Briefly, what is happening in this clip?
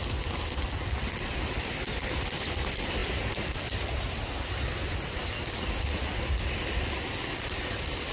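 Meat grilling over an open fire.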